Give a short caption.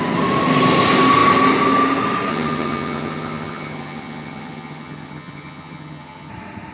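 Newag Impuls 36WEa electric multiple unit pulling away. The whine of its electric traction drive climbs steadily in pitch as it accelerates, over the rumble of the wheels on the rails.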